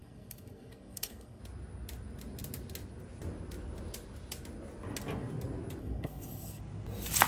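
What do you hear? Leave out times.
A knife chopping on a cutting board.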